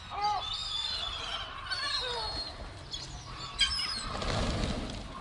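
Gulls calling repeatedly in short rising and falling cries. About four and a half seconds in comes a burst of wing flapping as a flock of pigeons takes off.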